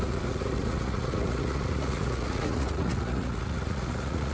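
Bajaj Pulsar NS200's single-cylinder engine running at a steady cruise while riding, mixed with wind and road noise on the handlebar-mounted microphone.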